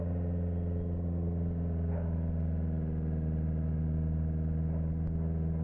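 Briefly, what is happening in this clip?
Honda CBR650F's inline-four engine running, held at a steady engine speed the whole time.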